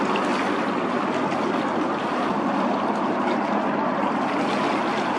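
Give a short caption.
Steady low hum of the Akizuki-class destroyer Fuyuzuki's machinery as it steams past, over a constant rushing of water from its bow wave.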